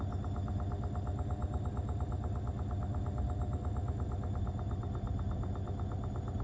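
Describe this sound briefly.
Indesit IWB washing machine spinning at speed: a steady motor whine over a low hum, with a fast, continuous rattling clatter from the drum and cabinet.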